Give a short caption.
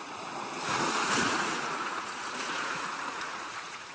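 Ocean waves washing against rocks.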